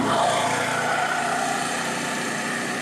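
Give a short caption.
Motor vehicle passing on the road.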